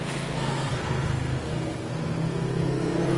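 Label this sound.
road traffic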